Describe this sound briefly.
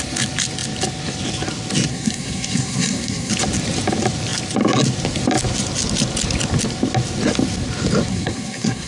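Fish frying in hot oil in a pan, the oil crackling and spitting in irregular sharp pops.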